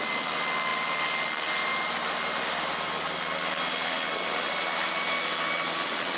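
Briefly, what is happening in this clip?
Brantly B-2B helicopter's Lycoming piston engine running through a slow start-up, with a high whine that climbs slowly in pitch as the rotors gather speed.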